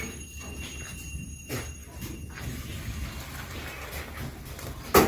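Metal pot of boiled lentils lifted off a gas burner and poured out into a steel bowl: liquid pouring with light metallic clinks, and one loud metal clank near the end.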